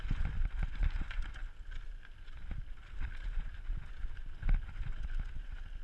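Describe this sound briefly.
Mountain bike descending a rough dirt singletrack: wind buffeting the microphone with a low rumble, and the bike jolting and rattling over bumps and rocks.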